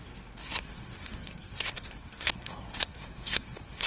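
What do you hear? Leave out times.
Scissors snipping grass and greens into small pieces.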